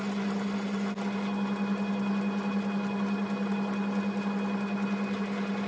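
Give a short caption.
South Bend lathe running steadily under power during a thread-cutting pass on a tapered pipe thread, with a steady motor hum.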